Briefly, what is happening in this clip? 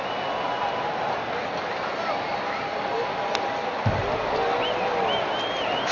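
Ballpark crowd murmuring steadily, with scattered voices.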